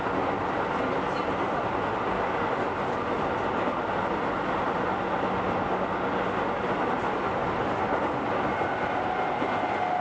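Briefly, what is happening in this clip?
Keihan 5000 series electric train running, heard from inside the car: a steady rumble of wheels on rail.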